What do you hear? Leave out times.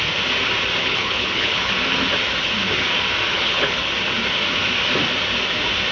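Cabbage, onion and chicken sizzling steadily as they are stir-fried in oil in a non-stick wok over a high gas flame, with a spatula stirring and now and then knocking sharply against the pan.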